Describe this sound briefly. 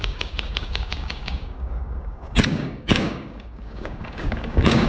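Airsoft gunfire during close-quarters play.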